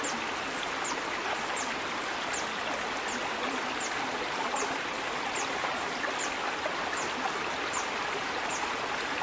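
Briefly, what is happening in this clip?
Stream water running in a steady rush and trickle.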